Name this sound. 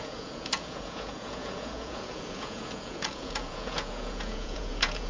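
gas torch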